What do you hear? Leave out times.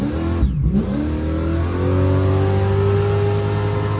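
Car engine revved hard again and again during a burnout, heard from inside the cabin, its pitch rising and falling with each rev.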